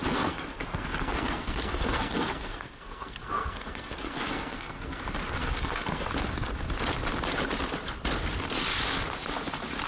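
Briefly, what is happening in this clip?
Salsa Rustler full-suspension mountain bike descending a steep, muddy trail: wind rumbling on the camera microphone, tyres sliding through mud, and the bike knocking and rattling over bumps.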